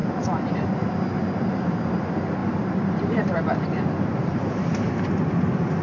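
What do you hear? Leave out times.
Steady road and engine noise of a car at highway speed, heard from inside the cabin.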